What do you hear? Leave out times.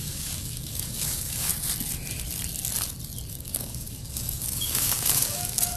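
Rustling and crackling in grass, with a steady low rumble underneath.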